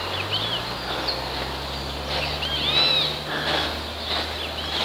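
Birds chirping in short arched calls, busiest about three seconds in, over a low steady hum.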